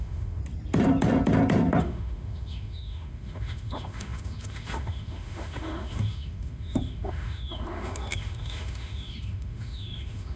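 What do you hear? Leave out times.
Fowl calling.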